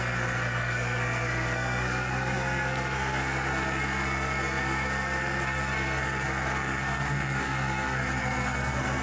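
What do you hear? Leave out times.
Paragliding tow winch engine running steadily, hauling in the tow line under load as a tandem paraglider climbs; its pitch drifts a little.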